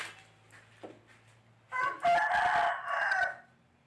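A rooster crowing once, a loud call of about a second and a half starting about two seconds in, preceded by a couple of small knocks.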